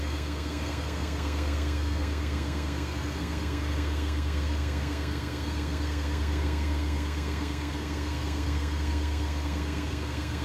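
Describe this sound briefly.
Diesel engine of a stationary passenger train idling.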